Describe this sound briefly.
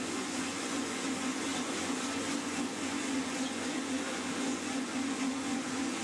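A riverboat's red stern paddlewheel turning, its blades churning and splashing the water in a steady loud rush, over a steady mechanical hum with a regular low pulsing.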